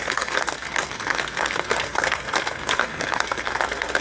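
Crowd applauding, with many hands clapping in a dense, irregular patter.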